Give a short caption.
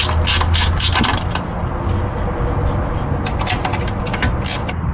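Ratcheting wrench clicking in quick runs, several times over, as nuts are worked off the rusty threaded rods of an ATV plow mount plate, with scattered metal clinks and knocks between the runs.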